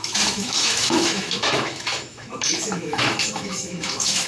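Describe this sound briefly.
Water splashing and sloshing as plastic soda bottles are rinsed out over a bucket, with knocks and clatters from the bottles being handled and set down.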